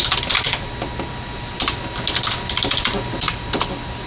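Computer keyboard keys clicking as a short command is typed, in two quick runs of keystrokes: one at the very start and another from about two seconds in.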